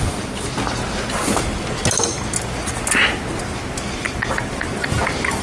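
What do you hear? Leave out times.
Light metallic clinks and handling noises from exhaust parts and tools being worked on.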